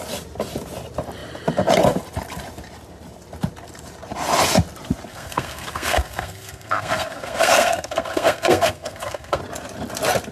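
A cardboard trading-card mega box being torn open by hand, its flaps and paper insert folded back and the stack of foil card packs pulled out. The tearing and rustling come irregularly, loudest about two seconds in.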